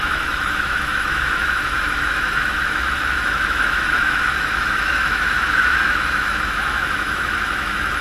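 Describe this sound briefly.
Engine and hydraulics of a multi-axle heavy-haul modular transporter running steadily under load as it creeps along, a constant high whine over a low rumble.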